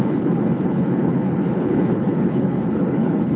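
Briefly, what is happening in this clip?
Steady cabin noise of a Boeing 737 climbing after takeoff: the engines and the airflow make an even drone heard from inside the cabin, strongest in the low range, with a faint steady high tone above it.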